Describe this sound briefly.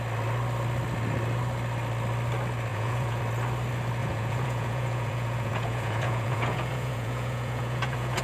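JCB 3DX backhoe loader's diesel engine running steadily as the backhoe arm digs and swings loads of soil, with a few faint clicks here and there.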